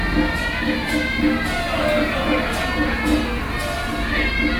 Lingjiao Rd., Su'ao Township - Funeral
Funeral, Hot weather, Traffic Sound, Birdsong sound, Small village
28 July, ~18:00